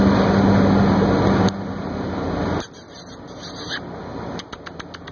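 A puppy chewing and gnawing on a sneaker: scratchy rustles, then a quick run of about seven light clicks near the end. A steady background hum stops about one and a half seconds in.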